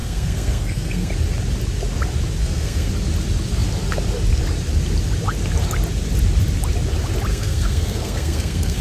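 Water dripping and splashing from a gill net as it is hauled up hand over hand out of a muddy channel, in scattered small drips and splashes, over a steady low rumble.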